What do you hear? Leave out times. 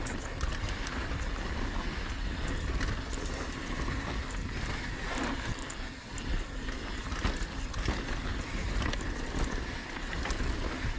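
A mountain bike running down a dirt trail: tyres rolling and rattling over the dirt, with strong wind noise on the action camera's microphone.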